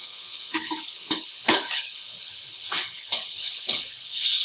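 A flat metal spatula scraping and knocking against a steel karahi while fried onions are stirred into frying masala paste, in about six irregular clicks over a faint sizzle.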